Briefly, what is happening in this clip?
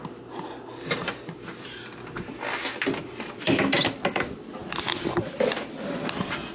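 Handling noise under a sink cabinet: light rubbing and knocks.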